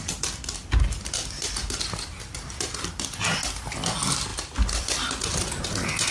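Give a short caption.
A pug panting.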